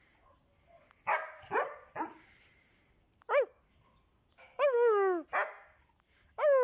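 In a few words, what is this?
dog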